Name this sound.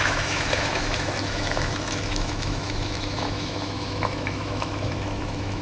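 whisk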